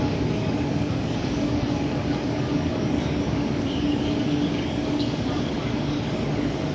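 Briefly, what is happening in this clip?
KTX-Sancheon high-speed train rolling slowly along the platform as it pulls in, with a continuous rumble and a steady low hum.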